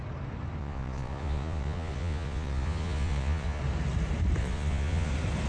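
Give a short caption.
Jet airliner coming in to land.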